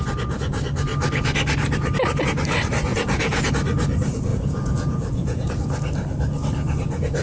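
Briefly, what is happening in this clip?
Dog panting steadily at close range.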